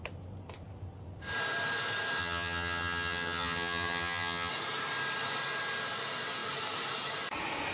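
Handheld hair dryer blowing on a freshly bathed dog's wet coat, a steady rush of air with a thin whine through it. It comes on abruptly about one and a half seconds in, changes slightly near the end, where there is a low thump, and stops just before the end.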